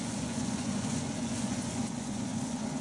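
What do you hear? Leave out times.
Steady kitchen background noise at a gas stove: a constant mechanical hum with an even hiss over it, while rice is stir-fried in a pan.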